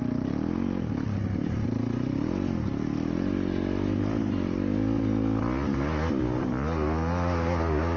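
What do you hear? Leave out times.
Dirt bike engine being ridden hard on a trail, its pitch rising and falling with the throttle.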